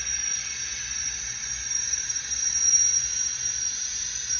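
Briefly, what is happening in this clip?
Onboard sound of an N scale Union Pacific gas turbine locomotive model: a steady jet-like turbine whine and hiss from its small speaker as the train runs.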